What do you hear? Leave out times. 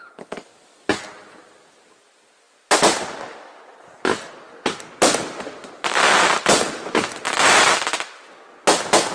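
Fireworks going off.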